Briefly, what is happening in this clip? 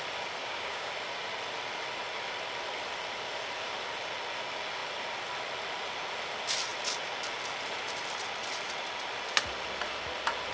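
Pollock skin deep-frying in hot oil, a steady sizzle.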